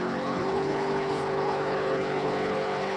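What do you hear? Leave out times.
Square-body pickup truck's engine revving hard under load while pulling a sled down the track.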